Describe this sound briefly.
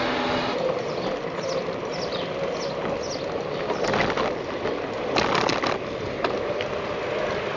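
Steady rushing wind and road noise from riding a bicycle on an asphalt road, with a few short knocks.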